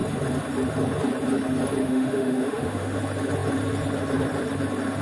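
Mini lathe running steadily, spinning an M16 tap that hobs worm-gear teeth into an aluminium (dural) gear blank turning against it.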